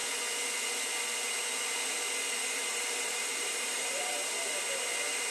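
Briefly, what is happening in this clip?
Lathe running steadily with a high whine while a hand-ground form tool cuts the radius on a tiny metal ball.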